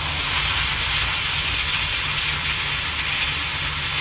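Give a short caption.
Steady hiss of compressed air blowing out of a hot-air plastic welding gun's heated nozzle as it melts a plastic filler strip, with a faint low hum underneath.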